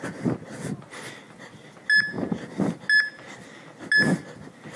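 Interval timer on a tablet beeping three short beeps about a second apart, counting down the last seconds of the work interval, with softer low sounds in between.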